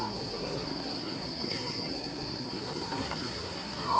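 Crickets trilling steadily in a high, unbroken drone, with a brief chirp right at the start and another near the end.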